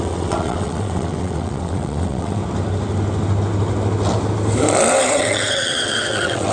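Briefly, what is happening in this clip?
Drag-racing car engines.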